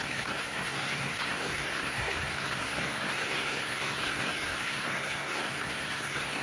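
Steady rain falling on a wet road and muddy ground, an even hiss with no breaks.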